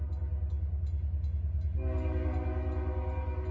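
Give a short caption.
Diesel locomotive of a passenger train approaching a grade crossing with a heavy low engine rumble, and its horn sounding the crossing signal: long, long, short, long.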